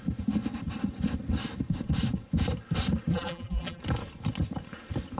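Handling noise of a camera as a wide-angle lens attachment is fitted over its lens: irregular clicks, taps and low knocks close to the microphone.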